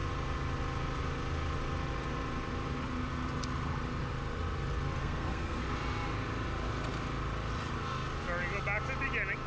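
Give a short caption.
Small gasoline engine of a Graco line striper running steadily.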